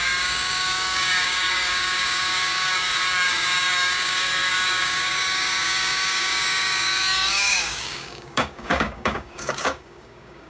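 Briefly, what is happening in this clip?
Handheld rotary tool with a burr starting up abruptly and running with a high whine, its pitch dipping now and then as it cuts into green jewellery carving wax.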